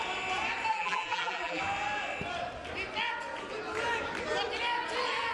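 Scoreboard buzzer sounding one steady, high-pitched tone for about three seconds, signalling that time has run out in the wrestling bout, over the chatter of voices in a large gym.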